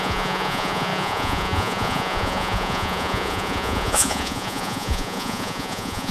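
A pot of tamarind fish-and-shrimp soup simmering on an electric stove, an even bubbling hiss like light rain. A single sharp click about four seconds in.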